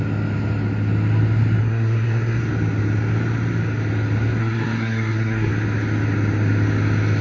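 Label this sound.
engine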